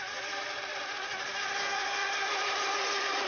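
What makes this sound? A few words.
RC boat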